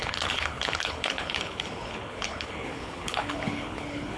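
Wooden spatula stirring and scraping cooked rice in a nonstick pan: a quick run of short scrapes and taps in the first second and a half, then a few scattered strokes.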